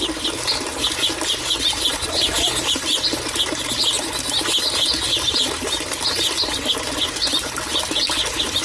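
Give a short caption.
A group of finches chattering at a feeder.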